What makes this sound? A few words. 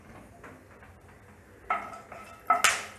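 frying pan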